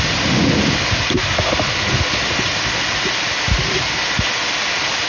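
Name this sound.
room tone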